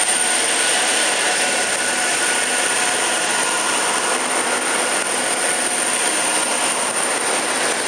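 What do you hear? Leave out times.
A V/Line VLocity diesel railcar set running past the platform.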